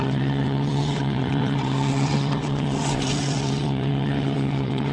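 A motorboat engine running steadily at one pitch, a constant hum.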